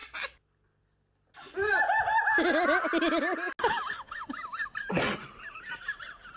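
Laughter: a short burst of laughing that cuts off, then after a pause a loud, warbling laugh-like sound with a quick wavering pitch. Near the end there are a click and a brief sharp sweep, with quieter warbling after them.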